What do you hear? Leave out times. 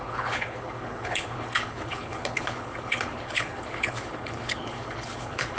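A person chewing food close to the microphone.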